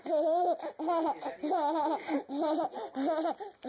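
A toddler laughing in a string of short, high-pitched bursts of giggles.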